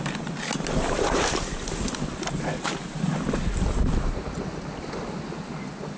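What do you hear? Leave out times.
Ducks quacking.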